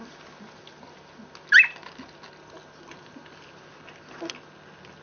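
A two-week-old Siberian husky puppy gives one short, high squeal about two seconds in, among faint shuffling of small paws. A sharp click comes near the end.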